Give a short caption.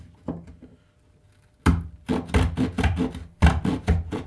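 The small double-tooth saw edge of a steel credit-card multi-tool sawing through a thin wooden strip. Quick back-and-forth strokes come in bursts, with two short pauses.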